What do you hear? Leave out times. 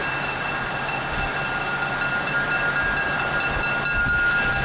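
Locomotive bell on a GMD FP-9 diesel ringing steadily as the locomotive runs around its train, with a few brief low gusts of wind on the microphone.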